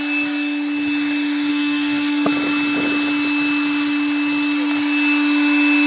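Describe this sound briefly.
Electric inflatable-boat pump running with a steady hum, pumping up the boat's high-pressure air floor through a hose.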